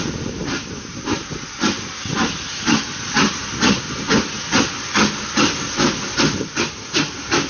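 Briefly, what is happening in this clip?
Taff Vale Railway 0-6-2 tank engine No. 85 working a train.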